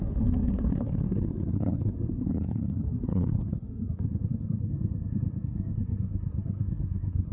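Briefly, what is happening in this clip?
Triumph Scrambler 1200 XC's 1200 cc parallel-twin engine heard from the rider's seat.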